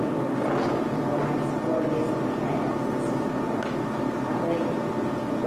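Indistinct conversation picked up from across a meeting room, over a steady low hum of room noise.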